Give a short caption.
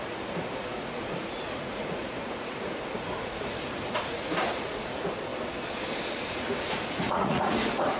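Hands working wet clay on a spinning potter's wheel: faint wet rubbing and squishing.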